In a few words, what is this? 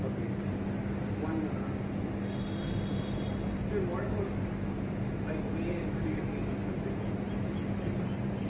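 barbell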